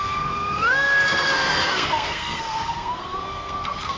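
Pro Boat Impulse 32 RC speed boat's brushless motor whining at speed on an 8S battery. The pitch steps up about a second in, holds, and drops back down a little after two seconds as the throttle changes.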